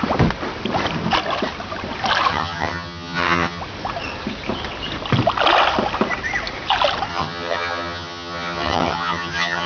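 Water splashing and sloshing against a small boat's side as a large wels catfish is held alongside, with scattered knocks and thuds on the hull; the loudest knock comes about three seconds in.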